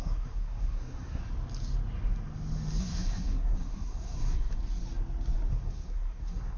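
Inside a moving car's cabin: steady low engine and road rumble as the car drives slowly. The engine note grows stronger in the middle, with a brief hiss about two seconds in.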